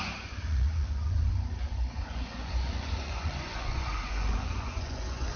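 A low, steady rumble with a faint hiss above it.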